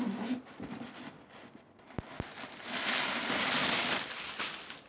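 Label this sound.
tissue paper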